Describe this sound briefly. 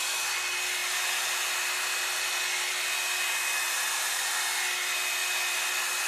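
Revlon Salon paddle-brush hair dryer and styler running on its low setting while passed through a section of hair: a steady rush of blown air with a constant whine.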